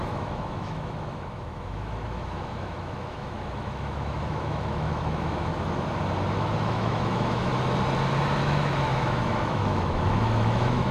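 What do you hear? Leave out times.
Jeep engine running as the vehicle drives along a mountain road, with steady tyre and road noise underneath.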